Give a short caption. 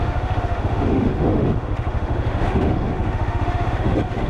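Royal Enfield Himalayan's 411 cc single-cylinder engine running at steady revs with an even beat as the bike rides over a muddy dirt trail.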